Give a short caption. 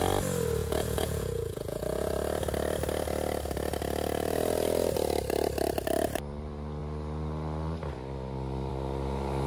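Shopping-cart go-kart's rear-mounted engine running under way, its pitch rising and falling again and again as the throttle is worked.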